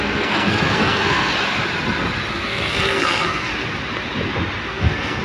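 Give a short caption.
Steady road noise of a moving car heard from inside the cabin: tyres, engine and rushing air at highway speed.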